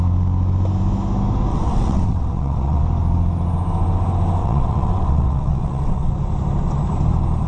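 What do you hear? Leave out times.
Fire truck on an emergency run.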